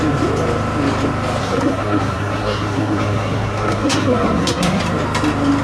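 Typing on a laptop keyboard, with a few sharp key clicks between three and a half and four and a half seconds in, over a steady electrical hum and low cooing calls.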